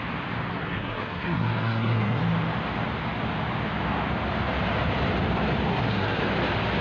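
Steady noise of road traffic with wind on the microphone, and a low engine hum that swells about one and a half seconds in and again past the middle.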